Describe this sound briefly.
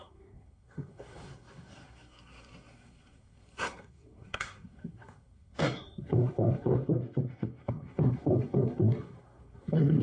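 Mallet tapping a stair nosing strip down onto the step edge.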